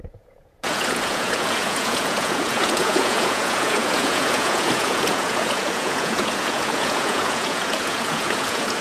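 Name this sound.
stream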